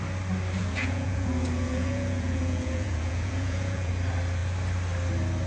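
Steady low mechanical hum, with a short click about half a second in.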